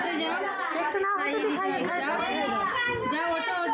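Many voices talking over one another at once, a room full of children's chatter with no single clear speaker.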